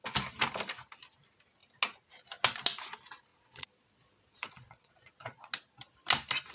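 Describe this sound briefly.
Sheet-metal chassis of a Pioneer car stereo head unit being handled and taken apart by hand on a workbench: irregular metallic clicks, scrapes and rattles in bunches, with short pauses between them.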